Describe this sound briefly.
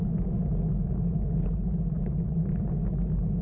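Steady low rumble of wind and road noise on a bicycle-mounted camera's microphone while riding, with faint light ticks over it.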